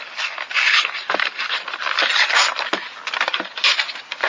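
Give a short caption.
Paper-and-plastic knife packaging being opened by hand: a paper sleeve is pulled off a plastic case, with continuous rustling, scraping and crackling and many small sharp clicks.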